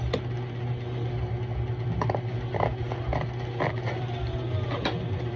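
Scissors cutting through packing tape on a cardboard box: a run of short, sharp clicks and scrapes. A steady low hum runs underneath.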